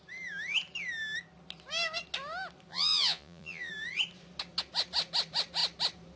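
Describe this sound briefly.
Indian ringneck parakeet calling: bursts of rapid staccato chirps alternating with short rising-and-falling whistles.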